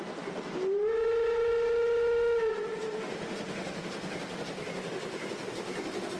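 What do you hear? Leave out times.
Steam locomotive hauling a train, with steady running noise and steam hiss.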